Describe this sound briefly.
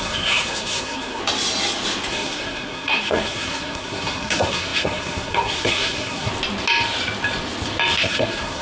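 Gloved hands tossing a wet chopped salad of herring, apple, pickles and onion in a large glass bowl: squelching and rustling, with irregular sharp clicks as fingers and pieces knock the glass, some leaving a brief ring.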